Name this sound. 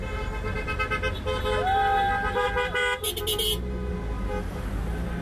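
car horn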